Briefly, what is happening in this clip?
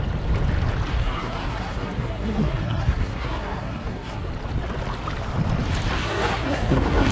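Wind buffeting the microphone over water rushing and splashing along the hull of a kayak under way.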